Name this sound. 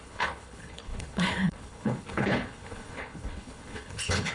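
knocks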